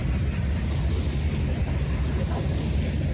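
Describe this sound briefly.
A freight train's boxcars rolling past close by, with a steady low rumble of steel wheels on rail.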